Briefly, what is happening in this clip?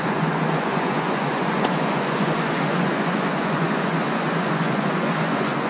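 Steady rushing of a small mountain creek running over rocks, an even noise with no break in it.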